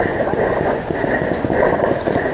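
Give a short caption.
Footsteps on dry grass, with the player's gear and paintball marker knocking and rattling in an irregular string of sharp clicks.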